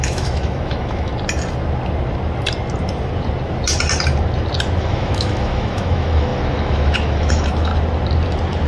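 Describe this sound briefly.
Metal fork clicking and scraping against a ceramic plate while twirling noodles, with soft chewing.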